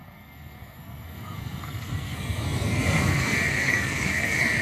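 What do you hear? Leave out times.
Iryo S-109 (Frecciarossa 1000) high-speed electric train passing at speed.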